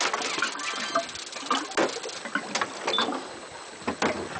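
Conventional fishing reel cranked under load while reeling in a hooked bluefish, giving a run of irregular clicks, with two sharper knocks about two seconds in and near the end.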